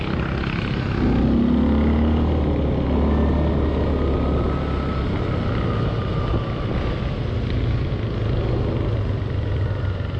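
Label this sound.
ATV engine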